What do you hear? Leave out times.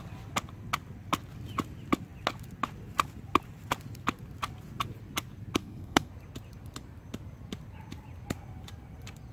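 Wooden pestle pounding in a small wooden mortar, crushing red chili peppers and garlic.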